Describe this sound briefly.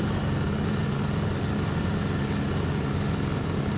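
Stand-up jet ski's two-stroke engine running under way, over the rush of water and spray.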